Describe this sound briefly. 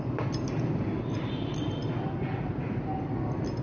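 Knitting needles clicking lightly against each other as stitches are worked and bound off: a scatter of small irregular clicks over a steady low hum.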